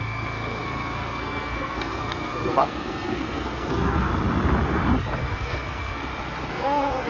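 Small motorcycle engine running steadily while riding along a dirt road, with wind rumbling on the microphone. There is a louder stretch of rumble for about a second and a half, about halfway through.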